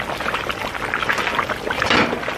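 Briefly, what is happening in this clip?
Beef and onion stew bubbling and sizzling in a cast-iron cauldron over a fire, a steady crackle of small pops.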